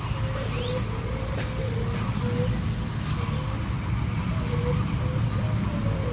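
Birds calling: a few high, quick whistled glides, and a low cooing note repeated every second or so, over a steady low hum.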